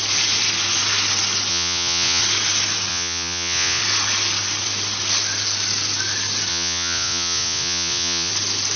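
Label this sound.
frying food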